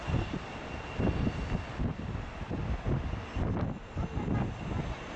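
Boeing 777 twin-jet airliner at takeoff power, rolling down the runway and lifting off: a continuous heavy jet rumble that swells and ebbs unevenly. A faint thin high whine fades about two seconds in.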